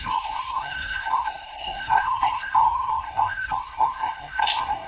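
Many short, overlapping chirping whistles, each falling in pitch, improvised by several players at once, with short noisy rattling bursts and a low steady note held near the end.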